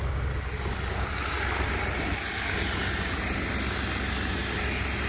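Medical helicopter's rotor and engine running steadily, a loud low hum mixed with heavy wind noise buffeting the microphone.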